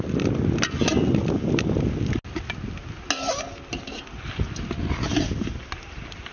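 A metal ladle stirring cow feet, bones and vegetables in a large stainless steel stock pot, with repeated knocks and scrapes and a short ringing clink of ladle on pot.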